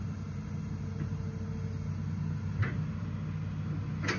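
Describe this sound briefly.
Hitachi Zaxis 210 F amphibious excavator's diesel engine running steadily while it digs.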